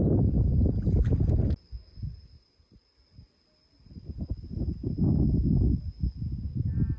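Wind buffeting the microphone, a loud low rumble that cuts off abruptly about one and a half seconds in and comes back about four seconds in. A faint steady high-pitched whine runs underneath.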